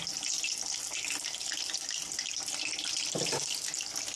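Besan-battered fish pieces deep-frying in hot oil in a wok: a steady crackling sizzle of many tiny pops.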